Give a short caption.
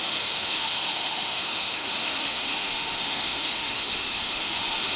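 Large vertical sawmill band saw running while its blade cuts lengthwise through a trembesi (rain tree) beam being sawn into rafters: a steady, unbroken sawing noise.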